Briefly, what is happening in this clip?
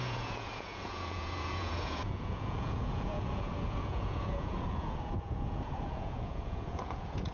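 Loud wind rush and road noise from a fast downhill longboard run, with faint wavering whines over the rush.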